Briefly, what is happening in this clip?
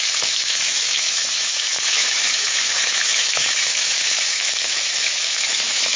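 Whole fish sizzling and spattering in hot oil in an open metal pan, with scrapes and taps of a metal spatula as the fish are turned and lifted out.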